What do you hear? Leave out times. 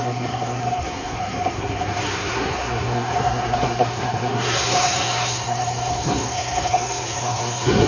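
Welding on an iron pan.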